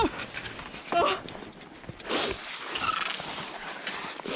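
Cross-country skiing: skis gliding and scraping in a groomed track in very cold snow, in irregular swishes, with two brief pitched squeaks or calls in the first second and a half.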